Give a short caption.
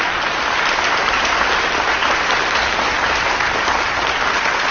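Audience applauding.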